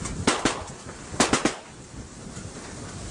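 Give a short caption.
Steady rumbling and rustling noise on the camera microphone.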